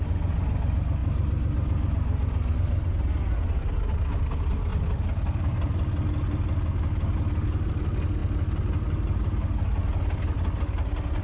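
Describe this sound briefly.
UTB U445 DT tractor's four-cylinder diesel engine running steadily while the tractor is driven, heard loud from inside its cab.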